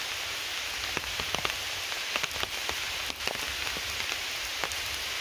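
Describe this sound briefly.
Steady rain falling on forest foliage: an even hiss with many scattered drops ticking throughout.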